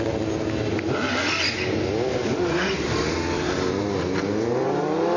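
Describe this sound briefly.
Sport motorcycle engine revved up and down again and again during stunt riding, its pitch climbing and falling in long sweeps, with several short bursts of tyre squeal.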